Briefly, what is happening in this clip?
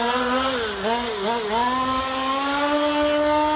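Radio-controlled model car's motor running at speed, its pitch rising on the straights and dipping as the car slows for corners.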